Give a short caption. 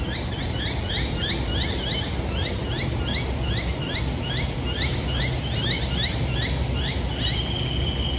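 Birds calling.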